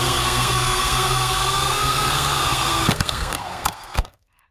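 Quadcopter drone's electric motors and propellers running with a steady high whine. About three seconds in there is a run of clicks and knocks as the drone tips over, then a loud knock just after four seconds, and the motors cut off suddenly.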